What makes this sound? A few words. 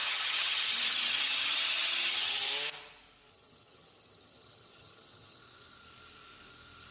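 air blow gun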